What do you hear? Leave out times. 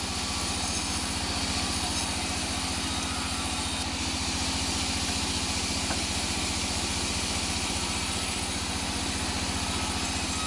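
Large sawmill band saw running steadily and cutting teak wood: the drive hums low and the blade gives a loud high hiss, which changes abruptly a few times.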